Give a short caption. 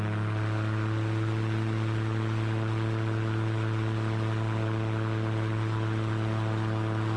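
Light amphibious aircraft's propeller engine running at a steady low power on the water, an even drone that holds one pitch throughout.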